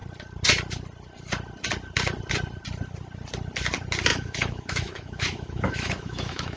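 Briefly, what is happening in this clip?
Tarot cards being shuffled by hand.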